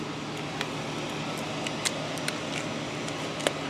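Steady low machine hum, with a few light clicks and snaps of a work glove being pulled on, the last two close together near the end.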